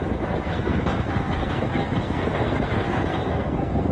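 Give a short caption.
Shantui DH17-C2 crawler bulldozer working under load, its diesel engine running steadily under a dense clatter of tracks and rock as the blade pushes a pile of rock forward.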